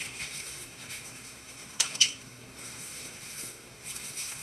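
Folded tissue scrubbing old thermal paste off a laptop graphics chip: faint repeated rubbing strokes, with a few sharper scratches about two seconds in and again near the end.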